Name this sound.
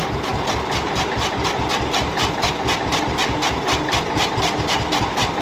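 tractor engine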